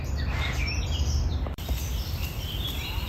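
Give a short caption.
Outdoor park ambience: birds chirping in scattered short bursts over a steady low rumble.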